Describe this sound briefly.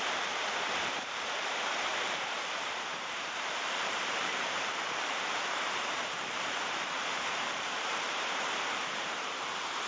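White water of a rushing mountain river pouring over rocky rapids: a loud, steady rush.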